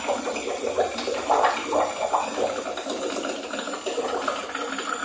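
Air from a balloon rushing out through a straw set under the bathwater, bubbling and churning steadily as it drives a small balloon-powered boat along. The bubbling cuts off suddenly at the very end as the balloon empties.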